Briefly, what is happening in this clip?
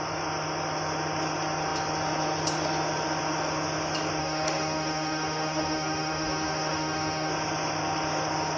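Hot oil sizzling and crackling in a nonstick frying pan.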